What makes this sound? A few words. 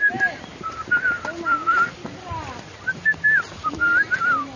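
human whistling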